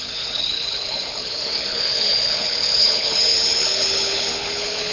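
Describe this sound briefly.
Blade 450X electric RC helicopter spooling up.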